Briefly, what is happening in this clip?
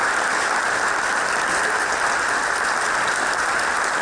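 Large audience applauding.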